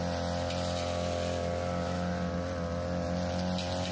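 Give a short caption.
Backpack brush cutter's small engine running at a steady high speed while it cuts tall grass.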